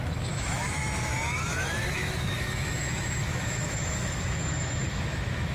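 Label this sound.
model airplane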